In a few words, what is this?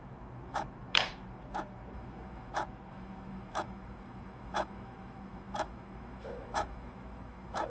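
clock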